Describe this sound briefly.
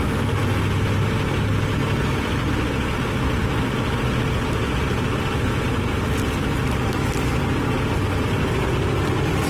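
Heavy tow truck's diesel engine idling steadily: a low, even rumble with no change in speed.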